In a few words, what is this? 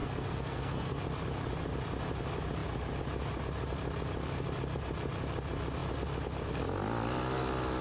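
dragster engine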